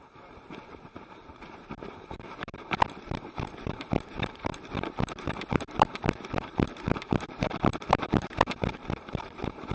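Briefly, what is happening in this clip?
Action camera worn by a running dog, jolting with each stride: a fast run of rhythmic knocks and rumble, with two later stretches of hiss from wind or grass rubbing on the microphone.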